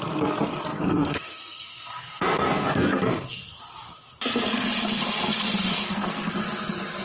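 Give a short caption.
Water and pasta poured from a pot into a metal colander in a sink, splashing in uneven spurts.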